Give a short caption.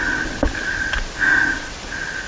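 A climber breathing hard in a steady rhythm while scrambling up rock, with a few sharp knocks from hands, feet or gear on the rock.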